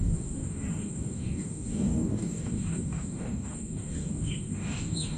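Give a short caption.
Birds chirping in short scattered calls.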